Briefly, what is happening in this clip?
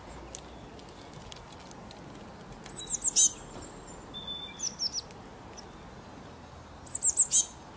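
Small songbirds chirping.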